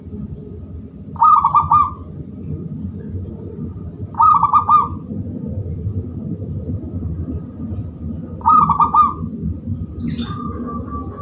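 Zebra dove (perkutut) cooing: three short, bubbling coo phrases a few seconds apart. Near the end comes a brief chirp, then a thin, steady held tone.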